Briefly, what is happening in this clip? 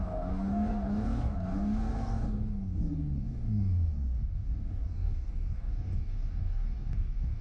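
Turbocharged Lexus IS300 straight-six heard from inside the cabin, revving up and down hard during a drift run with bursts of tyre squeal.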